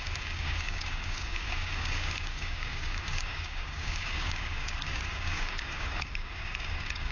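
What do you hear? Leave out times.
Wind and road noise from a car driving on a wet road, picked up by a camera mounted on the car's outside: a steady low rumble with a rushing hiss, and a constant crackle of water drops hitting the camera.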